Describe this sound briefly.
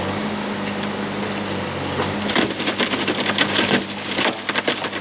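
Steady low drone of the pipe-bursting rig's engine.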